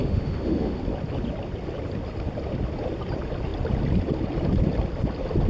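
Low, uneven rumble of wind on the microphone and water washing along the hull of a Hobie Adventure Island sailing kayak under sail, growing louder near the end.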